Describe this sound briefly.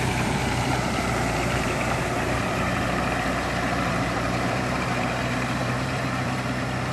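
Farm tractor engine running steadily while pulling a plough through a flooded rice paddy, growing gradually fainter as it moves away.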